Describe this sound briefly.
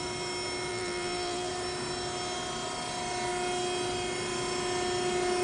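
Hydraulic power unit of a DAVI four-roll plate bending machine running.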